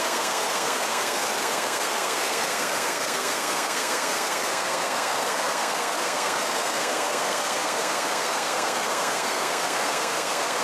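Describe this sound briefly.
Mountain river rapids: white water rushing over rocks in a steady, even roar-free rush with no pauses.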